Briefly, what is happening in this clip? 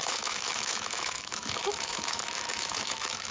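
Thin clear plastic bag crinkling and rustling continuously as hands work it and shake small LEGO DOTS tiles out of it.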